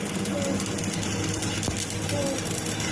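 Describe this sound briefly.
Electric arc welding on a truck drop spindle's shaft.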